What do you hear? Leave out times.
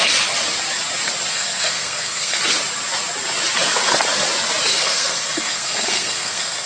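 Leaves and branches rustling in short bursts as macaques climb through the tree canopy, with a few sharp twig snaps.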